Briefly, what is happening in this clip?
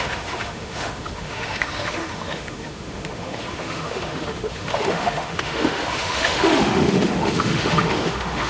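Zip on a carp retention sling being pulled along in several rasping strokes.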